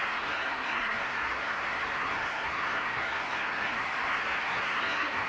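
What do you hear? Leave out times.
Large concert-hall audience applauding: dense, steady clapping.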